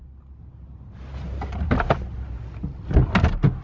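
Inside a car cabin: a low steady hum, then from about a second in a rising hiss with a few sharp clicks and knocks, the loudest cluster just after the three-second mark.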